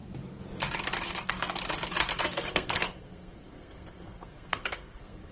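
Keys of a GameBooster G918 Fire Storm mechanical keyboard with red (linear) switches being pressed: a quick run of keystrokes about half a second in, lasting about two seconds, then a few single key clicks near the end.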